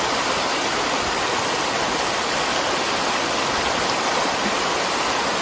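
Shallow creek running fast over a rocky bed, fed by a week of rain: a steady, even rush of flowing water.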